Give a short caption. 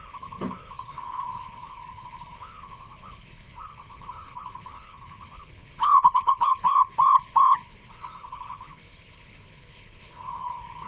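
Zebra doves (perkutut) cooing in short repeated phrases.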